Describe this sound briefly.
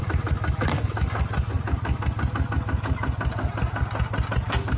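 Kubota walking tractor's single-cylinder diesel engine running steadily under load as it pulls a disc plough through the soil, its exhaust beats coming in an even, rapid rhythm.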